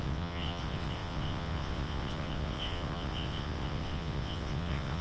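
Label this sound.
bird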